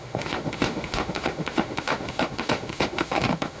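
A deck of tarot cards being shuffled by hand: a quick, irregular run of short card clicks and slaps, several a second.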